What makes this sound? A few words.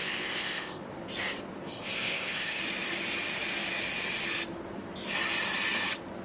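aerosol spray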